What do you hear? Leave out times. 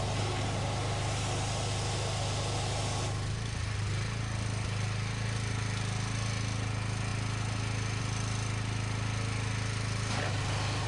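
Engine of a drain jetting machine running steadily.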